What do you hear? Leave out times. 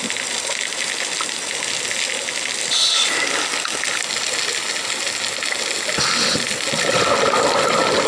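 Scuba regulator breathing heard underwater: short hissing inhalations through the regulator and longer gurgling bursts of exhaled bubbles, repeating over several breaths.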